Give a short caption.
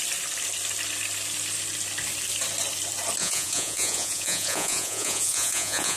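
Sliced onions and green chilli frying in hot oil in a pressure-cooker pot.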